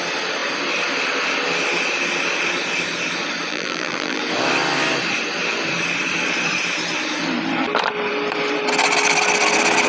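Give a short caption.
Handheld electric heat gun blowing steadily while heating a car side mirror's glass and backing plate.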